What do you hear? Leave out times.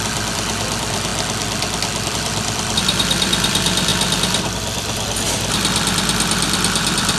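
Diesel injection pump test bench driving an inline diesel injection pump.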